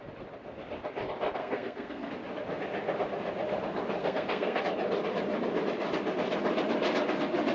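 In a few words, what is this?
steam locomotive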